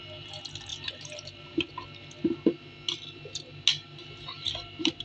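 Thick yogurt being spooned out of a glass bowl into a plastic blender beaker: faint wet plops and soft taps and scrapes of a metal spoon, scattered every second or so.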